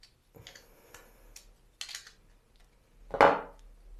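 Flat screwdriver scraping and prying inside a steel socket to work loose melted plastic that has stuck to it, with small metallic clicks, then one louder clunk near the end.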